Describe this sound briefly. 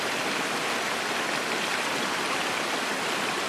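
Mountain stream rushing and splashing over rocks in small cascades, a steady full rush of water.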